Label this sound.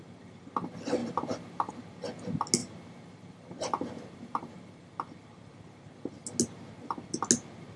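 computer mouse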